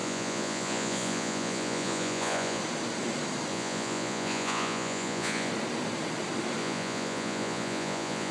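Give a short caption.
Steady hum and rush of factory machinery and ventilation, with a few short knocks scattered through it.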